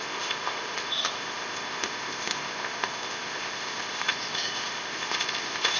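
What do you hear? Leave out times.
Kittens playing with a feather wand toy: scattered light taps and rustles over a steady hiss, with a few brief tinkles from the small bell on the wand.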